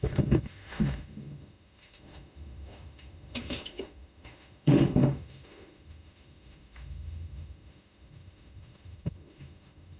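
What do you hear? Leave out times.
Cloth wiping and rubbing on the gasket faces of a differential housing and its finned aluminium cover.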